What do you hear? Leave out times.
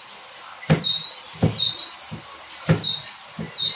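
Large broad-bladed kitchen knife chopping a peeled bamboo shoot on a wooden chopping board.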